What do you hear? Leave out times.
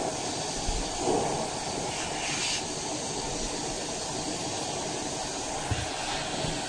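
Central vacuum hose and brush attachment sucking air with a steady hiss.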